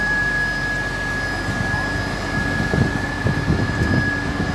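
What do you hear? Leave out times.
Three coupled X 76500 diesel multiple units standing at the platform with engines and cooling fans running: a steady low hum under a high, steady whine.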